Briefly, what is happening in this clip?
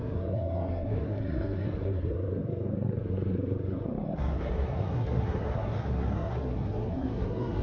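Kawasaki Ninja ZX-10R's inline-four engine running while riding in traffic, its pitch slowly rising and falling with the throttle, under steady wind rush on the helmet microphone.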